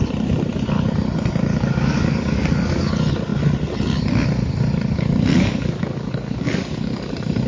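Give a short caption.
Motocross dirt bike engines revving and running at a distance as riders circuit the track, over a steady low rumble, with a few sharp knocks.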